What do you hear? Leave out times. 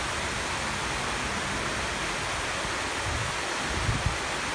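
Steady rushing of water pouring down the walls of the 9/11 Memorial reflecting pool's waterfall.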